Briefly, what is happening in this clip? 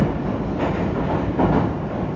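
Meitetsu 3500 series electric train running at speed, heard from inside the car.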